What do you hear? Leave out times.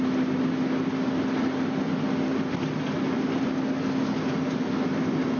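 Wright Renown-bodied Volvo B10BLE single-deck bus under way, heard from inside the passenger saloon: a loud, steady engine drone with a held whine.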